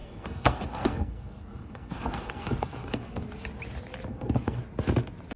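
Paper booklets, sheets and a paper bag being handled and shuffled: irregular rustles with soft taps and knocks.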